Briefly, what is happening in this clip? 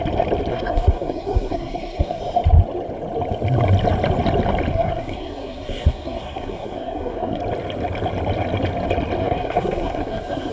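Scuba regulator breathing heard underwater through a camera housing.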